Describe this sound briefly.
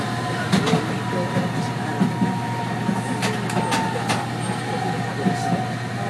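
Arakawa Line tram running on its track, heard from inside the driver's cab: a steady low hum with scattered clicks and knocks from the wheels and rail joints.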